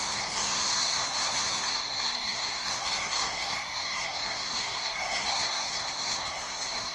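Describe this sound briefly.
Steady rushing noise of a bicycle being ridden off-road, as picked up by a head-mounted action camera: wind and rolling noise that swells and eases a little.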